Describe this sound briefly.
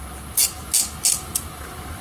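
Snap-on hard-handle roto-head ratchet clicking as it is worked by hand.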